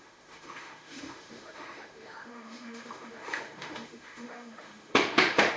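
Dogs and puppies playing and scuffling on a tiled floor, with low vocal sounds, then three loud sharp noises in quick succession near the end.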